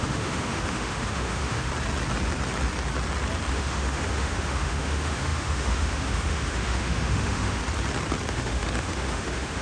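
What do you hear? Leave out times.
Torrential rain pouring onto pavement and a flooded road, a dense, steady hiss.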